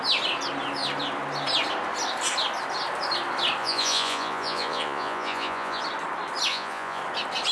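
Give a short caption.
Songbirds chirping in quick, repeated bursts over a steady background hiss.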